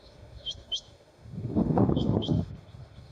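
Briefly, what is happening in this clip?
Rain quail calling.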